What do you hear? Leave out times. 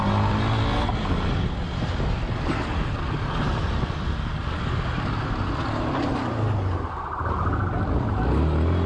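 Police trail motorcycle's engine running as it is ridden.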